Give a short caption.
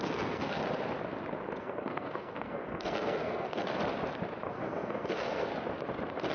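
Many New Year's fireworks going off around the town: a dense, continuous barrage of bangs and crackling.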